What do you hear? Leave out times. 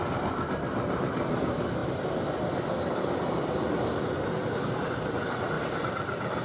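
Mixed freight train of car-carrier, covered and tank wagons rolling past at speed, with a steady rumble and clatter of wheels on rail.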